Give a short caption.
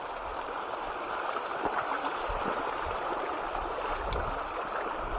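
Shallow river water running over a gravel bed, a steady rush, with a few dull bumps.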